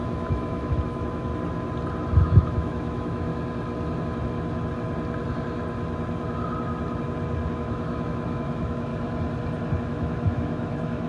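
Intertherm mobile home gas furnace running: its draft inducer motor gives a steady hum with a faint steady whine. A couple of low thumps come near the start and about two seconds in.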